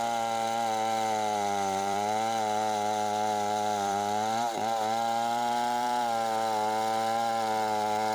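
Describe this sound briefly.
Large two-stroke chainsaw running at full throttle while ripping a thick hardwood timber lengthwise.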